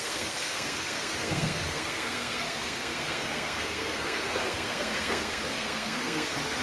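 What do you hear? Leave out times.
N-gauge model trains running on the layout's track.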